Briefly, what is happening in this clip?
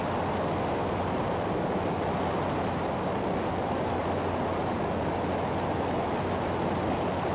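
Cabin noise of an Aero AT-3 light aircraft in level flight: a steady rush of airflow and the Rotax 912 engine and propeller, with a low, even drone underneath.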